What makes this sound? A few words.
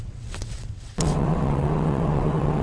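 machine hum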